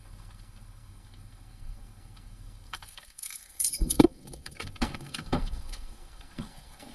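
A low steady rumble that stops about three seconds in, then a run of sharp clinks, rattles and knocks of gear being handled.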